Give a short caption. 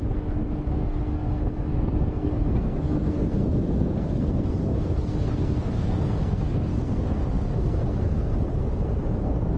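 A Honda 30 hp four-stroke tiller outboard runs steadily with the boat underway.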